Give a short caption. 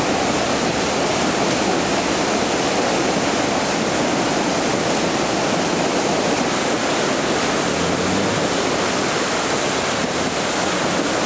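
Muddy river in full flood, its water rushing and churning against a wall in a loud, steady wash of noise.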